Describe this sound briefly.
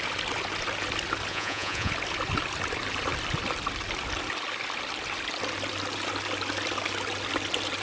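Water from a small backyard pondless waterfall splashing over boulders and running down a short rock-lined stream bed.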